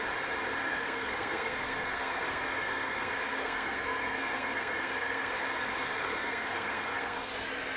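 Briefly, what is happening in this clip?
Hot air rework station blowing a steady hiss of hot air onto a small electrolytic capacitor to melt its solder for removal.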